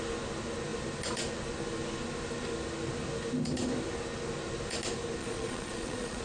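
Computer mouse clicks: three pairs of quick, sharp clicks about a second and a half apart, the middle pair with a soft thump, over faint room hum.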